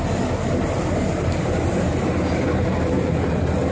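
Steady low rumbling background noise with no distinct events, a little louder from about a second in.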